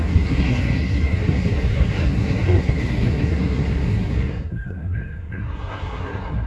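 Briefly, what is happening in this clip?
Empty grain train of hopper wagons rolling past with steady wheel noise and clatter.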